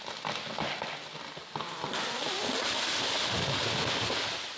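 A rain tree (trembesi) coming down after being cut: wood cracking and snapping for about two seconds, then the crown crashing through branches and leaves in a swelling rush, with a heavy low thump about three and a half seconds in, dying away near the end.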